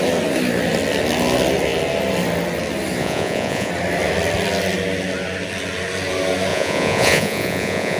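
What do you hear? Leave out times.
Racing 130cc automatic scooters running hard on a street circuit, several engines at once, their pitch rising and falling as they accelerate, brake for the corner and speed past.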